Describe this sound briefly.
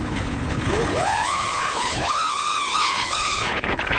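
Multirotor drone motors whining as heard from the onboard camera.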